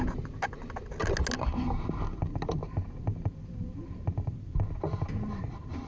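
Footsteps on metal checker-plate stair treads going down a scaffolding tower: irregular clanks and knocks, the loudest cluster about a second in.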